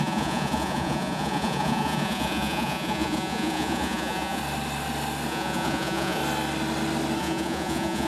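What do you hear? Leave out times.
The John Deere 3245C mower's Yanmar 3TNV84-T three-cylinder turbo diesel runs steadily at working speed.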